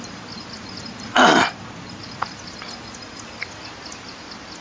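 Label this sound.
throat clearing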